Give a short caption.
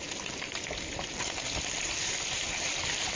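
Bacon sizzling in a nonstick frying pan, with scattered sharp pops and clicks as the strips are turned with a plastic spatula.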